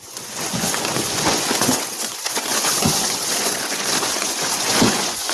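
Thin plastic shopping bag and foil snack packets rustling and crinkling as they are handled and pulled out, a steady irregular crackle.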